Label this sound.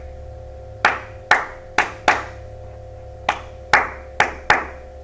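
hand clapping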